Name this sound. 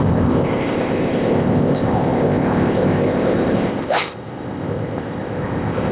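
golf shot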